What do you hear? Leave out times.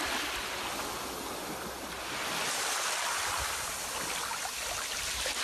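Small sea waves breaking and washing up over a pebble beach.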